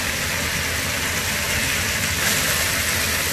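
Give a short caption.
Pork belly, kimchi and green onions sizzling and frying on a hot Arisu mini camping griddle over a portable gas burner. Metal tongs stir and scrape the food now and then.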